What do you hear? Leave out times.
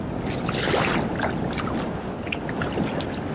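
Lake water slapping and sloshing against the hull of a small fishing boat.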